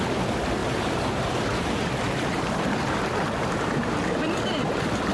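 Shallow river rapids rushing steadily, with water churning and splashing around a person sitting in the current.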